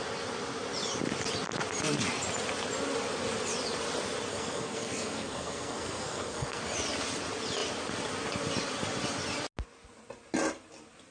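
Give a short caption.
Bees buzzing in a steady swarm around an opened hive that is being smoked, with scattered sharp clicks and knocks.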